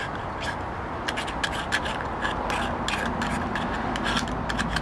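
Razor blade scraping paint off a model truck's cab in many short, quick strokes, thicker from about a second in.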